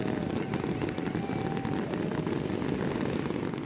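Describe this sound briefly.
A fireworks display going off continuously: a dense, steady rumble of distant bursts and crackle.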